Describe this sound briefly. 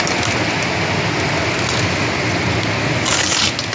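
Bamboo slats of a wooden rat trap clacking as it is handled.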